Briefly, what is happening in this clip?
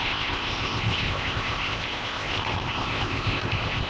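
HO-scale model train running along its track, picked up by a camera riding on the train: a steady rushing noise from the wheels and rails, with a few sharp clicks.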